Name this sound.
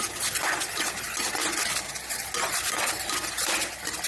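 stirring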